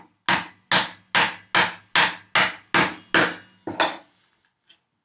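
Wooden mallet striking a mortise chisel, chopping a mortise in a wooden beam: about nine sharp, even blows at roughly two and a half a second, then two lighter taps near three and a half seconds in.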